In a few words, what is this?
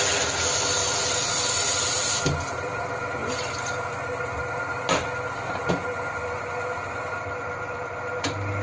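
frying food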